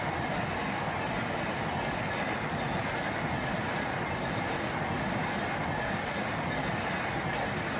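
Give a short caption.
An Indian Railways WAP7 electric locomotive's horn sounds two long blasts.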